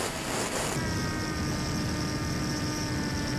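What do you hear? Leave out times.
Electric motor and propeller of a Quanum Observer FPV plane whining in flight, heard from its onboard camera, with wind rushing over the microphone.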